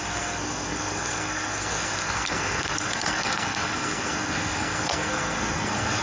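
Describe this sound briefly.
Clicks and knocks of battery-charger leads and their quick-disconnect plug being handled and pulled apart at a truck battery's terminals.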